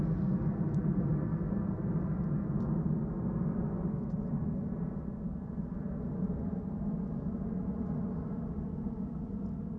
Un aereo in partenza dalla Malpensa sorvola il villaggio a 17 Km di distanza.